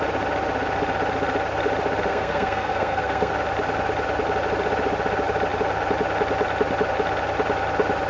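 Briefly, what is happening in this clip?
8mm cine projector running, a steady mechanical whirr and hum with a fine, rapid clatter from the film transport.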